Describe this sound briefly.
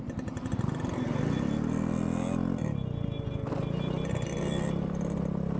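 Motorcycle engine running loudly at road speed, its pitch rising and falling as it is revved.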